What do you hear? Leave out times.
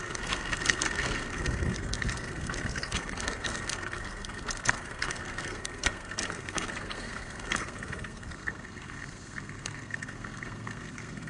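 Bicycle rolling over a wooden plank boardwalk, its tyres and frame knocking and rattling on the boards over a steady rolling noise.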